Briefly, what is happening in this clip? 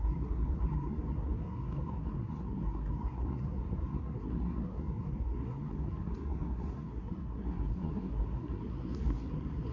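Steady low rumble inside a Boeing 737-800 passenger cabin, with a constant hum over it and a few faint clicks.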